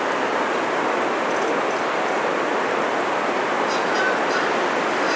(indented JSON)
{
  "title": "Gotska Sandön, Sweden - Trees creaking",
  "date": "2016-10-20 09:35:00",
  "description": "A set of recordings made in one autumn morning during a work stay in the northwest coast of the uninhabited island of Gotska Sandön, to the east of Gotland, Sweden. Recorded with a Sanken CSS-5, Sound devices 442 + Zoom H4n.\nMost of the tracks are raw with slight level and EQ corrective adjustments, while a few others have extra little processing.",
  "latitude": "58.39",
  "longitude": "19.20",
  "altitude": "17",
  "timezone": "Europe/Stockholm"
}